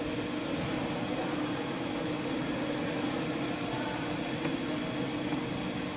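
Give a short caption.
Metal lathe running during trapezoidal thread cutting, its spindle and gear train giving a steady mechanical drone with a constant tone.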